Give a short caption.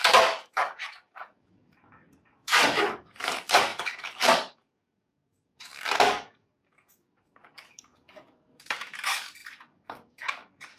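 Rubber balloon rubbed and squeezed in small hands, giving a series of irregular, scratchy rubbing bursts, some loud, with short gaps between them.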